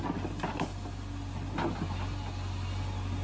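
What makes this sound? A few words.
diesel engine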